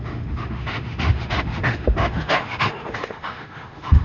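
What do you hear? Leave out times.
A dog panting in quick breaths while playing.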